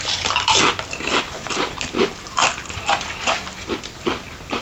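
Someone chewing crunchy chips: a faint run of short, irregular crunches.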